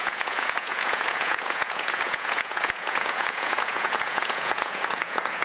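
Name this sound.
crowd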